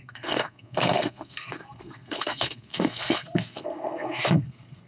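Plastic shrink wrap being torn off a hockey card box and the cardboard box handled: an irregular string of short crackling rustles and scrapes, loudest about a second in and again near the end.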